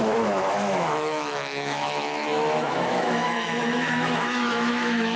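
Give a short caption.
Toyota Corolla rallycross car's engine running hard at high revs, its pitch wavering with the throttle.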